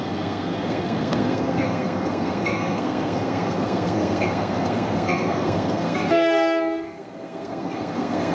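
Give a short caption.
Freight train led by EMD six-axle diesel locomotives passing close at a grade crossing: the lead unit's multi-chime air horn sounds about seven blasts, some long and some short. Between the blasts come the locomotives' diesel engines and wheels clattering over the rails, with a faint rapid dinging from the crossing bell.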